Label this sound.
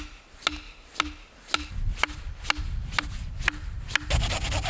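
hand saw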